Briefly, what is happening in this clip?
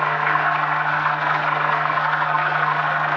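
Engine and propeller of a Zenith STOL CH 750 light aircraft running steadily at taxi power, heard from inside the cockpit as an even drone with a strong low hum.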